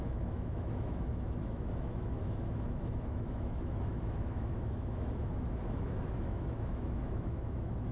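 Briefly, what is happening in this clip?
Steady engine and road noise inside an HGV tractor unit's cab at motorway speed, with wind buffeting the lorry.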